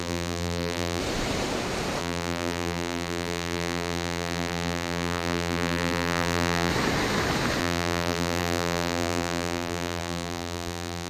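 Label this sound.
ocean surf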